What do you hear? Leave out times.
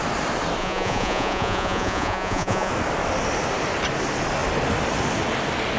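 Steady roar of wind on the microphone mixed with surf washing along the beach.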